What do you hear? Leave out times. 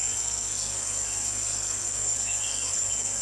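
Steady, high-pitched insect chorus trilling continuously, with a scattered few short, high bird chirps and a couple of sharp clicks.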